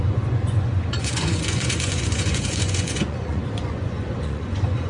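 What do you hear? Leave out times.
Stick (arc) welding on a steel axle-housing part.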